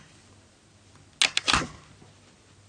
Sound effects > Objects / House appliances
CMPTMisc Cinematis RandomFoleyVol5 Peripherals Laptop USB PlugIn&Out
Crunchy, metallic USB plug-in/out sounds with crisp contact and release transients. This is one of the several freebies from my Random Foley | Vol.5 | Peripherals | Freebie pack.
plug, unplug, metallic, transient, laptop, foley, crunchy, peripheral, USB, contact